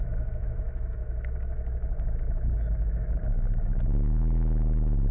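Motorcycle engine idling at low revs in slow traffic, with a steady low rumble and a few light ticks. The engine sound grows louder about three and a half seconds in.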